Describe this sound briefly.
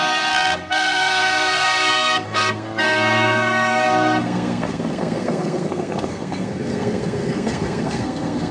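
Galloping Goose No. 5 rail motorcar running as it approaches.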